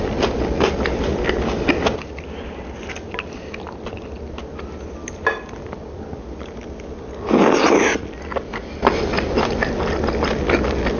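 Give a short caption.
Close-miked chewing with wet, crackly mouth clicks.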